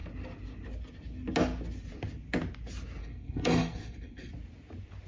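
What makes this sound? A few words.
plastic clip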